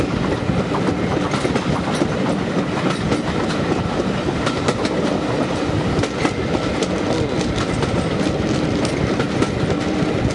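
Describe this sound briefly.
Passenger coaches of a heritage steam train running along the line, heard from an open coach window: a steady rumble of the wheels with many clicks as they pass over rail joints.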